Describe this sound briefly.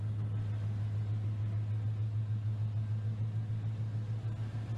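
The 1991 GMC Sierra's original 5.7-litre V8 being started.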